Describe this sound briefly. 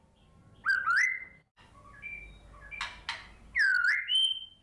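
White-rumped shama singing: a long run of short whistled phrases, many sliding up or down in pitch, broken by several fast scratchy chattering runs and sharp clicks.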